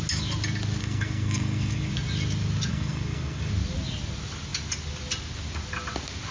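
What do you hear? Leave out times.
Light, irregular metallic clicks and scrapes of a flathead screwdriver and a spring-steel brake pad retaining clip being pried into place against a brake caliper.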